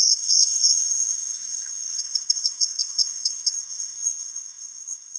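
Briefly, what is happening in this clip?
High, piping bird calls.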